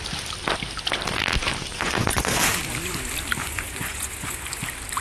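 Water splashing and dripping in a fine-mesh lift net as a hand scoops small fish out of it. There are several sharp taps and one louder splash about one and a half seconds in, then fainter trickling.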